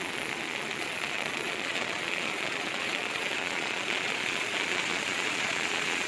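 Fast-flowing muddy rainwater runoff rushing and churning into foam, a steady, unbroken rush of water.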